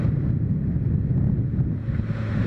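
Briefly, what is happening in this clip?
Heavy wind noise buffeting the microphone of a camera on a moving motorcycle, over the motorcycle's engine running at road speed, its note stepping up and down in pitch as the speed changes.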